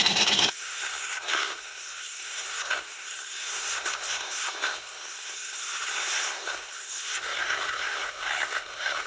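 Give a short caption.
Bowl gouge cutting into a spinning juniper bowl blank on a wood lathe.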